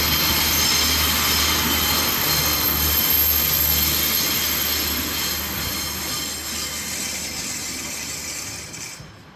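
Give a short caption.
Class 142 Pacer diesel multiple unit running along the platform, its wheels squealing loudly on the curved track in several high-pitched tones over the low drone of its underfloor diesel engine.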